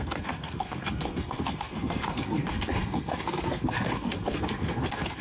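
Hooves of ridden horses going fast along a dirt track, heard from the saddle as a rapid, uneven run of hoofbeats.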